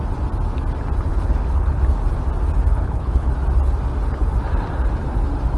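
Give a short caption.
Wind buffeting a body-worn camera's microphone: a continuous, uneven low rumble with no distinct events.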